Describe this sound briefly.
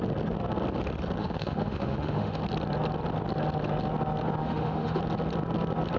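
Renault Mégane kit car's rally engine heard from inside the cabin at speed on gravel, held at high and fairly steady revs that creep upward.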